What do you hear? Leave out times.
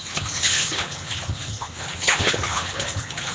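Knife and hands scraping the scalded hair off a piglet carcass, with water splashing from the basin of hot water it is dipped in: irregular rough scrapes and wet slaps.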